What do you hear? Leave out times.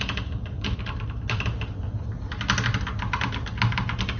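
Steady typing on a Royal Kludge G87 mechanical keyboard with red, non-clicky switches, close-miked.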